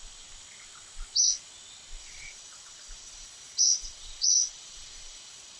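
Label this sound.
bird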